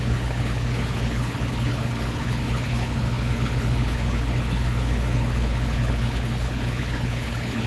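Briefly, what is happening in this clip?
Steady low machine hum of a running motor, with a faint thin steady tone above it; nothing in it rises, falls or stops.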